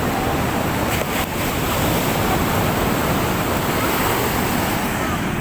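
Ocean surf washing steadily onto a sandy beach, a continuous rush of breaking waves.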